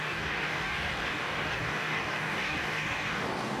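A parked utility bucket truck's engine idling steadily: a constant low hum under an even hiss, cutting in suddenly at the start.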